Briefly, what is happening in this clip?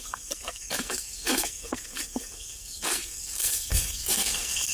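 Irregular knocks and scrapes of an egrek, a long-pole harvesting sickle, cutting at oil palm fronds and fruit bunches.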